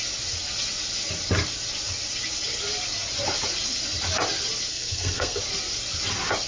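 A chef's knife cutting through cabbage into a wooden cutting board: about five separate strokes at an uneven pace, the loudest about halfway through. Under them runs a steady sizzling hiss of fish frying in a deep fryer.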